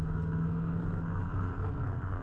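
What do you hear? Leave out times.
Silverado 2500HD's 6.0-litre Vortec V8 with an aftermarket exhaust accelerating.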